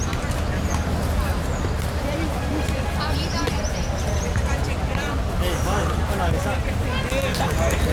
Cl., Medellín, Antioquia, Colombia - Cancha de fútbol Universidad de Medellín
Partido de fútbol (con momento de descanso en medio) en un día soleado, con poco público, sin que estén llenas las gradas.
Sonido tónico: Conversación, gritos, pasos corriendo.
Señal sonora: Pito del árbitro, gritos más duros al haber posibilidad de gol.
Tatiana Flórez Ríos - Tatiana Martínez Ospino - Vanessa Zapata Zapata